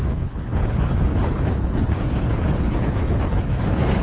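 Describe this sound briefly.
Road and wind noise from a car cruising on a freeway, with wind rumbling on the microphone.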